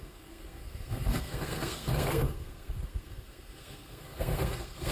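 Kinetic K2M dynamic-soaring glider rushing past at very high speed on its circuit: one loud roaring pass about two seconds in and another building near the end, over a low rumble of wind on the microphone.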